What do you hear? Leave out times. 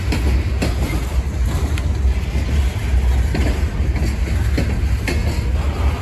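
CSX freight train's open-top hopper cars rolling past: a steady low rumble of steel wheels on rail, with frequent clicks and clanks from the wheels over rail joints and the cars' couplers and bodies.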